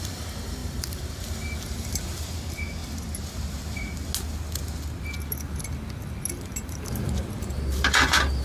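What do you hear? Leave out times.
Steel and aluminium kitchen utensils and a knife clinking against plates and pots, in scattered light clicks.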